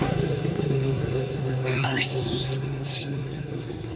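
A few short, high chirps and squeaks from about two seconds in, over a steady low motor hum that slowly fades.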